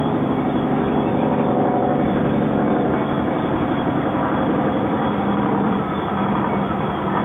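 Heavy diesel engines running with a steady, deep drone made of several held engine tones.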